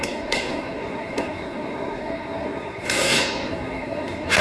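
Cordless impact driver run in short bursts on a nut at the mini bike's rear wheel: a brief burst about three seconds in and a louder one near the end, with a few small clicks of handling before.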